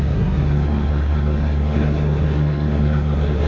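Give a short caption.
Heavy freight train rolling slowly past, the steady rumble of its cars over the rails under a low, even drone from its diesel locomotives working. Three faint, brief high squeals come at intervals.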